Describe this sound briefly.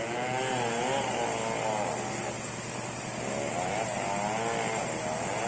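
Chainsaw running hard as it cuts into a large merbau log, its engine pitch rising and falling as the cut loads and eases.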